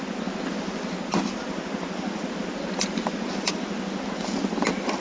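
Four sharp clicks of a thin metal pick tool prying at a sun visor's plastic retaining clip on the car's headliner, the first and last loudest.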